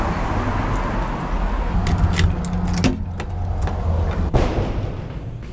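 A car going past, then a ring of keys jangling and clicking in a brass deadbolt as a door is unlocked, with one sharp click near the end.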